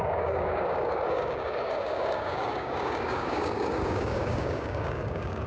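Blue Angels F/A-18 Super Hornet jets flying a four-ship diamond past, with the loud, steady roar of their jet engines. The rushing roar sweeps down in pitch and then back up as the formation passes.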